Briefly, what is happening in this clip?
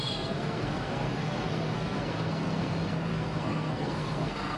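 Diesel engines of a line of farm tractors running in the street.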